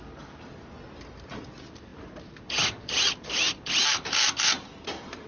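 Cordless drill-driver run in a string of short loud bursts, about two or three a second, starting about halfway in, driving terminal screws in an electrical panel.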